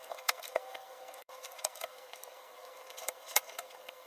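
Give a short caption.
Hands picking and rubbing at the adhesive-backed lettering and masking tape on a car's hood: scattered small clicks and scratches.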